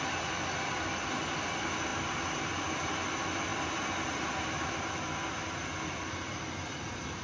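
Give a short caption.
Maize grits grinding machine running steadily under load, a continuous mechanical rush with a faint steady hum from its motor.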